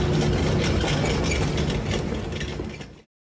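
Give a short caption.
Loaded metal utility cart being pushed, its wheels rolling and its frame and load rattling continuously.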